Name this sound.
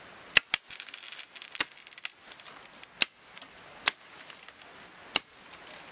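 knocking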